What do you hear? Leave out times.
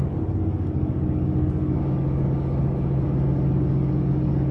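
Running noise heard inside a JR Hokkaido Super Hokuto diesel limited express train: a steady rumble.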